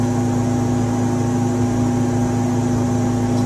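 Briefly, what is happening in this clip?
Two stepper motors driven at 2 A RMS on a slow move, with a small 40 mm cooling fan, giving a steady hum of several fixed tones.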